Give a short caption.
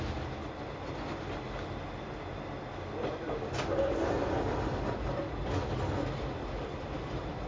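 KiHa 31 diesel railcar running, heard from the cab: a steady engine drone under the rumble of the wheels.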